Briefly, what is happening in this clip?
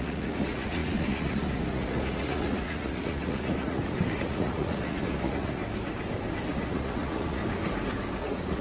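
A passenger train running at speed, heard from an open coach window, its wheels clattering over the rails.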